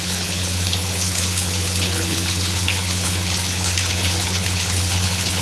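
Raw potato wedges frying in hot oil with onions in a kadhai: a steady sizzle with scattered small crackles and pops, over a steady low hum.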